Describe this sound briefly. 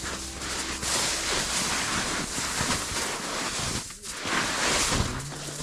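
Wind buffeting the microphone in a snowstorm, an even rushing hiss, with the crunch of footsteps in snow.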